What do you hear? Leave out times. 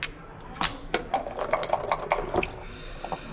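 Backgammon checkers and dice clacking on the board as moves are played: scattered sharp clicks.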